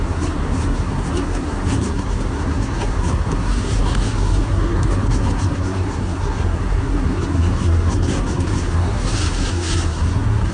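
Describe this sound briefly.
Pen nib scratching across paper in short, irregular strokes with brief pauses between them as cursive words are written. The scratching is faint, over a low steady hum.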